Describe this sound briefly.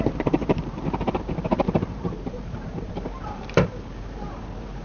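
Scissors cutting through fabric.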